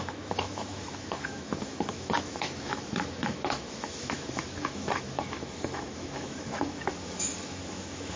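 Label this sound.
spoon stirring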